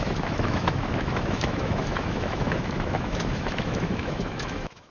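Many horses' hooves clip-clopping with the general noise of a mounted party on the move. It cuts off abruptly about five seconds in.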